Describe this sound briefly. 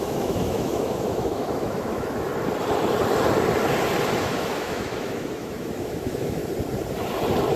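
Sea surf breaking and foamy wash rushing up over sand at the water's edge.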